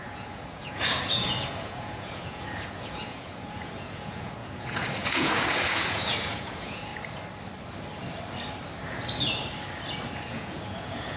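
Outdoor ambience with short high bird chirps about a second in and again near the end. A sudden loud scuffling noise comes a little before the middle and fades within about a second, at the moment a monkey scrambles on the yard wall.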